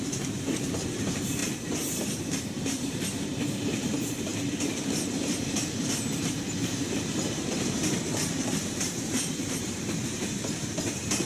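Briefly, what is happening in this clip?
A train rolling past on the track, its wheels clicking rapidly and steadily over rail joints and points over a continuous rumble.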